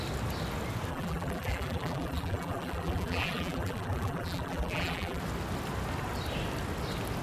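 Steady outdoor ambience of a small stream running, under a low hum, with a few faint short high chirps. A louder burst of noise comes near the end.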